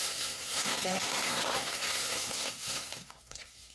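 Shopping bags crinkling and rustling as someone digs through them, trailing off after about three seconds.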